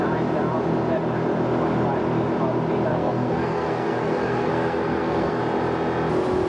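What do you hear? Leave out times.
A boat's motor running steadily at cruising speed, with water rushing in the wake.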